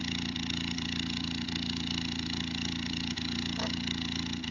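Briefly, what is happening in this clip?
Fiat Panda's petrol engine idling steadily, its pitch unchanging.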